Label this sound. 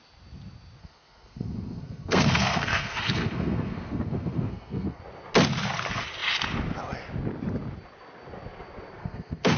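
rifle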